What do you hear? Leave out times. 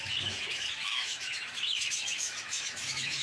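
Dense, continuous chirping and chattering of many caged birds, high-pitched and unbroken.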